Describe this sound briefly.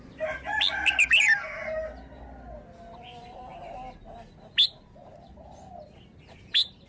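Caged red-whiskered bulbul singing.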